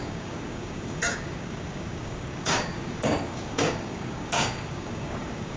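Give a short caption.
Chrome-plated steel wire shelves and poles of a shelving cart clinking and knocking against each other as the shelves are handled and fitted, about a dozen sharp irregular knocks, some with a short metallic ring.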